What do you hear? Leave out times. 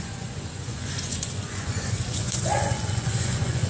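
A crow cawing.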